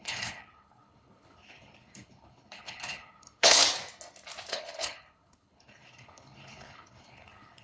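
Bicycle chain and gear sprockets of a hand-cranked drive clicking and rattling as they spin the rear wheel, with a sudden loud metallic clank about three and a half seconds in followed by a second or so of clatter.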